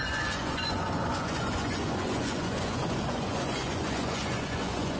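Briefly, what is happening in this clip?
Diesel freight locomotive's horn sounding, starting suddenly.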